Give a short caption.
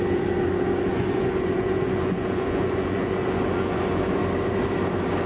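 Somero S-22EZ laser screed running as its screed head works wet concrete: a steady machine drone with a constant hum.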